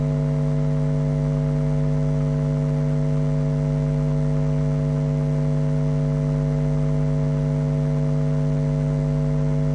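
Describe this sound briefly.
Steady electrical mains hum, several unchanging tones over a faint hiss, with no voices coming through.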